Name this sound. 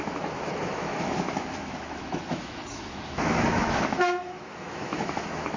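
train horn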